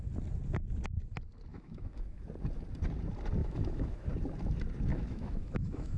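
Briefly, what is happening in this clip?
Mountain bike rolling fast downhill on a dirt trail: wind buffeting the microphone over a steady deep rumble from the tyres, with frequent sharp clicks and knocks as the bike rattles over bumps.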